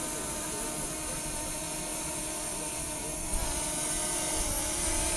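DJI Mini 2 quadcopter's propellers buzzing with a steady whine as the drone flies close by on its way back to the pilot. Wind rumbles on the microphone, with a brief gust about three and a half seconds in.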